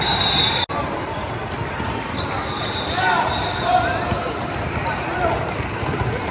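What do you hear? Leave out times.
Basketball game heard on the court: a ball bouncing on the floor, sneakers squeaking briefly several times, and players' voices echoing in a large hall.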